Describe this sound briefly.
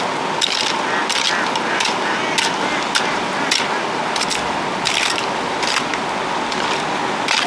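Metal hoe chopping into stony garden soil.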